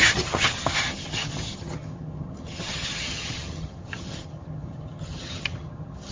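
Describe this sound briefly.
Paper instruction sheet rustling and crinkling as it is handled and moved. There are three bursts.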